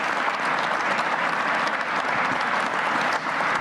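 Audience applauding: many people clapping steadily, echoing in a large hall.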